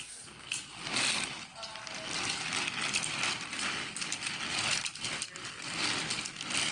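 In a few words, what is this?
toy train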